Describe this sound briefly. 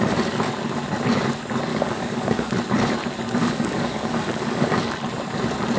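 A sequence of kitchen sounds: a plastic bag of dried adzuki beans crinkling as it is handled.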